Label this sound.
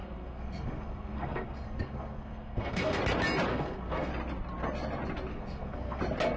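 hydraulic breaker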